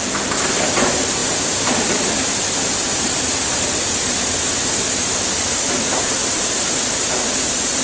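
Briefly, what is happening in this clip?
Steady high-pitched hiss, with faint voices in the background.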